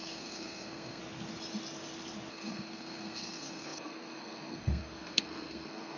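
Tap water running into a stainless steel sink while it is scrubbed with a dish brush, ending abruptly about three and a half seconds in. A dull thump and a sharp click follow as the wooden dish brush is set down in its holder.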